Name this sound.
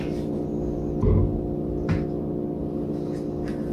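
kitchen handling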